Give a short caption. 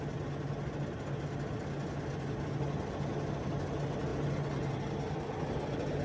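Semi truck's diesel engine idling steadily, a low even hum.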